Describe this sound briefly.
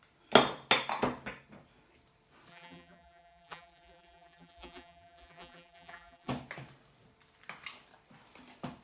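A utensil knocking and scraping against a glass bowl while mashed potatoes are stirred, in irregular clusters of clicks and clinks.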